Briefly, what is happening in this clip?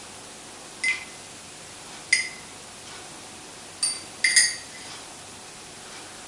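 A metal teaspoon clinking against a ceramic mug.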